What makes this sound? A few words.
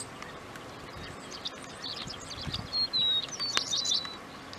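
bird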